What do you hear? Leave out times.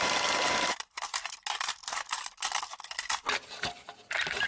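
Mechanical clicks and clatter of a record player being set up as a vinyl record goes on: the tonearm and its mechanism clicking and ticking.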